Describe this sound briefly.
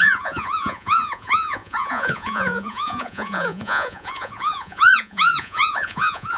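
A litter of doodle puppies whining and squealing as they jostle to nurse from their mother.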